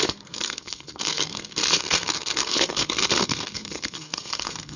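Metallic foil trading-card pack wrapper being torn open and crinkled in the hands: a dense run of crackles and rustles that dies away near the end.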